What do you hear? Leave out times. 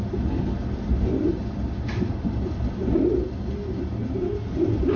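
Interior running noise of a light-rail tram moving along a street track: a steady low rumble with a few short clicks and some low wavering sounds.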